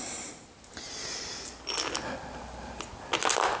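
Light metallic clicks and clinks of a hand tool working on bicycle seat-post hardware: a few faint clicks about two seconds in, then a brighter cluster of clinks near the end.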